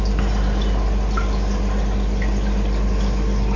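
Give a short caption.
Reef aquarium equipment running: a steady pump hum under continual trickling and dripping water.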